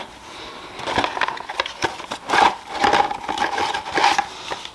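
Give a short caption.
Cardboard box and plastic packaging being handled and opened.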